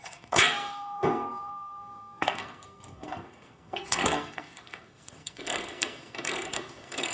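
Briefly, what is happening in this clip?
Ratchet wrench clicking in quick runs as bolts on a steel squat rack upright are worked loose and back in, with metal clinks and clanks.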